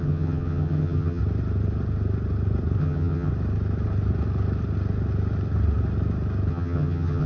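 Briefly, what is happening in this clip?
Heavy tropical-storm rain and gusty wind beating on a car, heard from inside the cabin as a steady low rumble.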